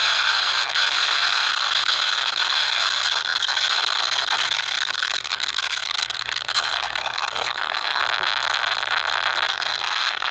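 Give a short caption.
Tornado-force wind and rain blasting the microphone, a loud, steady hissing roar.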